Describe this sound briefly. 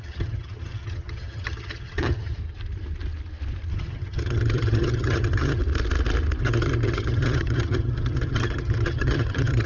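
Rumble and rattle of a bicycle rolling over cobblestones, mixed with wind on the microphone.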